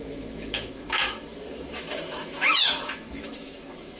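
An animal calling twice: a short call about a second in, then a longer call near three seconds whose pitch slides and wavers.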